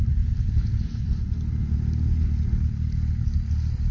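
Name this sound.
snowmobile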